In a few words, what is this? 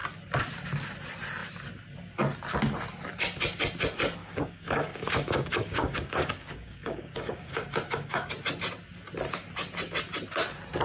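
ink blending tool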